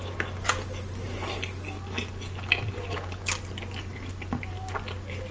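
Close-miked eating sounds: soft chewing and biting of pita bread and grilled chicken, with faint scattered mouth clicks and smacks over a steady low hum.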